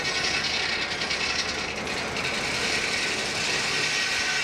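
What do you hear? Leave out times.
Steam-powered sawmill running, with a steady mechanical clatter from the engine and belt-driven machinery.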